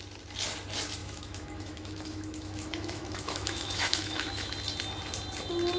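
Plastic ice-cream wrappers crinkling and tearing as they are pulled open by hand, with a short hummed voice near the end.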